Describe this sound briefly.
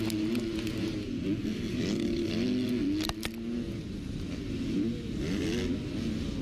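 Motocross bike engine racing at full throttle, its pitch climbing and dropping again and again as the rider revs through corners and gears, heard onboard with clatter and a few sharp knocks from the bike over the bumps.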